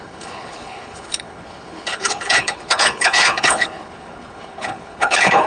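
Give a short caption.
Metal parts of a 2017 Honda Civic's rear disc brake caliper clicking and clinking as it is worked back into place over the pads and bracket by hand. The clicks come in irregular bursts, some with a short metallic ring.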